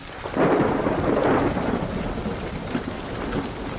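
Rain falling with a roll of thunder that swells about half a second in and slowly dies away.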